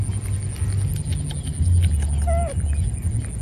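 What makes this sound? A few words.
wind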